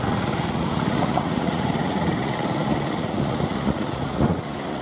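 ALCO diesel locomotive engine running steadily as it hauls the train slowly across the sea bridge, mixed with wind and surf noise. A short, louder thump comes near the end.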